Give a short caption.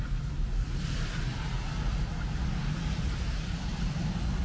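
Road traffic on a wet road, with tyre hiss over a heavy low rumble of wind on the microphone.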